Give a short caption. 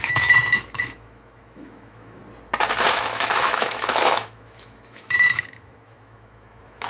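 Ice cubes dropped into a drinking glass in several handfuls, rattling and clinking against the glass, with a ringing glass note on some of the drops.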